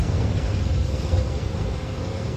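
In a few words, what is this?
vehicle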